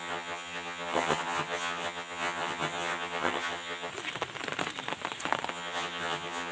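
Rain falling: a dense, irregular patter of drops.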